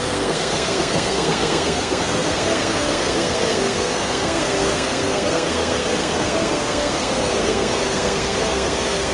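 Whitewater rapids rushing steadily: a fast, high river churning over rocks and through the slalom course.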